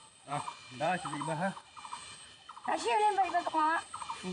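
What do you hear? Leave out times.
Insects chirping in a string of short, evenly repeated pulses, broken by three short bursts of talking.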